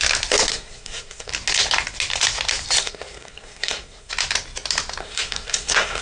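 Clear plastic packaging bag crinkling on and off as hands handle it, with a sharp crackle every so often.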